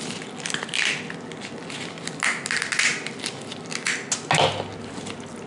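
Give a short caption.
Cooked king crab legs being snapped and cracked apart by gloved hands close to the microphone.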